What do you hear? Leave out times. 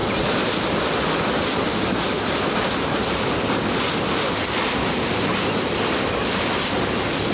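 Steady wind noise on the microphone over the rush of sea water.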